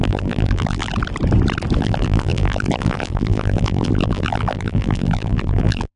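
Heavy rain pouring down: a dense crackle of drops over a low rumble of wind on the microphone. It stops abruptly just before the end.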